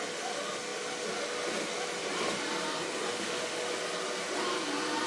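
Klarstein XR210 robot vacuum cleaner running: a steady whir from its suction fan and brushes, with a hum on top. It turns away from the edge of a staircase, and its tone changes about four and a half seconds in.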